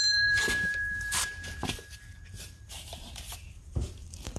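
A metal tool or part knocks against metal on the engine and rings with a clear tone that fades over about two to three seconds, followed by a few light clinks and rubs.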